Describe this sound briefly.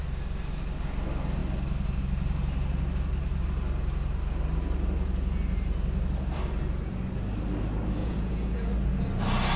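A motor running with a steady low drone, with a few light knocks.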